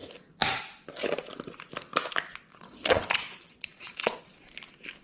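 Packaging of a GFuel powder tub crinkling and tearing as it is opened by hand, in short, irregular crackles.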